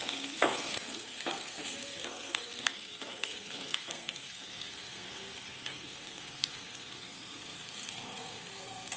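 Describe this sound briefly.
Chopped green chillies sizzling in hot oil in a small pan, stirred with a metal spoon that clicks and scrapes against the pan.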